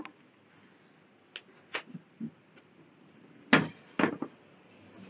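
Scattered knocks and clicks of a wooden-framed chalkboard being handled and turned over on its easel, the two loudest about four seconds in.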